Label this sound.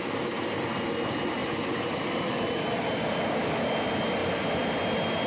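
jet engine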